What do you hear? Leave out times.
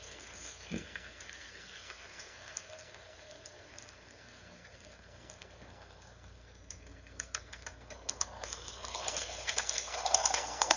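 O-gauge model train running on 027 tubular track, its wheels clicking and rattling over the rail joints in an irregular patter.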